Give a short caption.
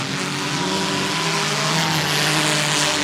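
Several small-car engines running hard at once on a dirt track, their overlapping notes rising and falling as the drivers accelerate and back off.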